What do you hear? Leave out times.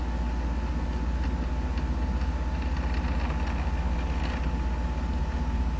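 Steady low rumbling hum, strongest in the bass, with a faint steady tone above it.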